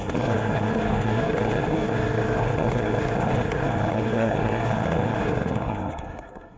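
Toro TimeMaster lawn mower engine starting, running steadily for about five seconds, then cut off about five seconds in and winding down to a stop. The shutdown is the test of its newly rewired kill switch.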